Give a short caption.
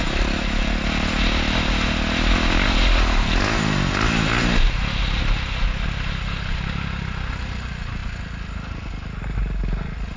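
Motocross bike engine heard from the rider's camera, revving up and down through the gears at speed.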